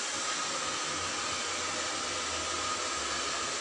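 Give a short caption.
Handheld hair dryer running steadily, a constant rush of air with a steady motor tone, as it blows hair dry.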